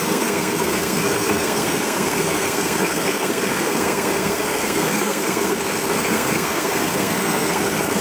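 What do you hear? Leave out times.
Small toilet roll paper rewinding machine running at speed: a steady, even mechanical noise as the tissue web feeds over its rollers.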